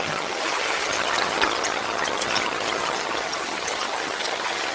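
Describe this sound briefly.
A river running past icy, snowy banks: a steady rush of flowing water.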